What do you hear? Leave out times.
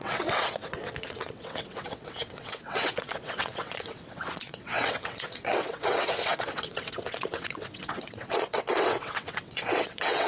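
Close-miked eating.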